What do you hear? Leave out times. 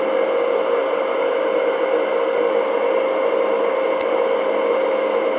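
A few light clicks and knocks of kitchen handling.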